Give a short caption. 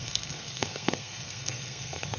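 Light rain: separate raindrops falling into a puddle on pavement, many irregular drips over a steady hiss of rain.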